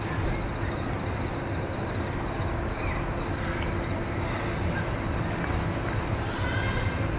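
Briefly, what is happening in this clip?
Crickets chirping in quick, even pulses over a steady low hum, in a street ambience at night.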